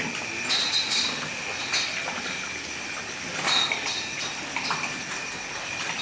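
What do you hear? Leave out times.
Cattle shed ambience: a steady hiss with a faint high whine, broken by a few short clinks and rustles as tethered cows shift on their chains at the steel feed rail.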